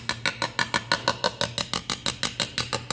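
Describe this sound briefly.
Small hammer tapping rapidly and evenly on an aluminum seat molding to raise its low spots, in two long runs with a short break between.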